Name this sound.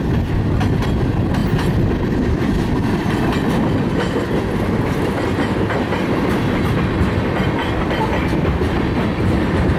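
freight train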